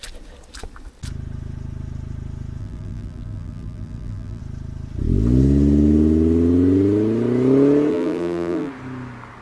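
An engine running steadily at a low pitch, then revving up about four and a half seconds in, its pitch rising for a few seconds before it eases off and dies away.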